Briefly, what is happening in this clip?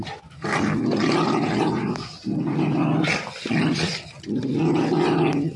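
A dog growling.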